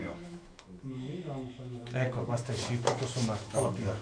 Valdidentro SO, Italia - shepherd says